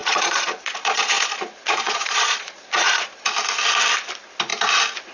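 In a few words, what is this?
plastic bag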